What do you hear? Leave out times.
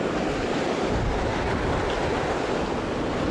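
Sea surf washing over shoreline rocks, a steady rushing noise, with wind buffeting the microphone.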